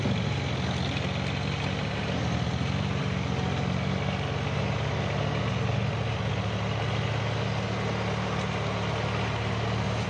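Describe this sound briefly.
Mahindra compact tractor's diesel engine running steadily while its front loader scoops and dumps dirt.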